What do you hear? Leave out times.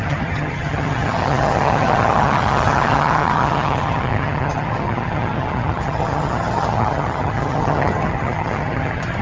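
Road traffic going by: a steady hum of passing cars, with several vehicles swelling up and fading away one after another.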